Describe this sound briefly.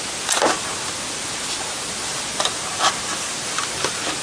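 Light ticks and taps of hands handling a printed circuit board and diodes.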